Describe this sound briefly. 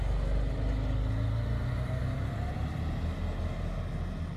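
Fire engine's diesel engine pulling away.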